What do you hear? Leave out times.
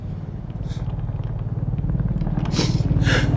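Film soundtrack of a low rumbling drone that swells steadily louder.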